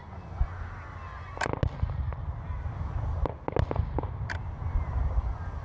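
Aerial fireworks shells bursting in a scattered series of sharp bangs, several close together about one and a half seconds in and again around three and a half seconds in.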